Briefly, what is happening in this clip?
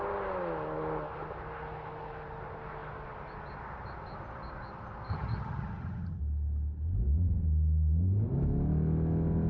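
Golf R's turbocharged four-cylinder engine through an aftermarket OPF-back sports exhaust, accelerating hard several times. Its pitch climbs and drops back in repeated runs, between stretches of steady running.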